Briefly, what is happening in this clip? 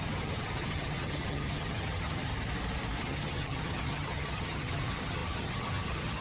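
Heavy-truck diesel engine idling steadily, a low even rumble with no change in speed.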